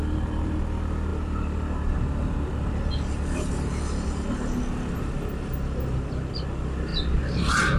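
Motorcycle riding at low speed, heard from on board: a steady low engine hum with wind and road noise. Near the end another motor scooter passes close by, with a brief swell in loudness.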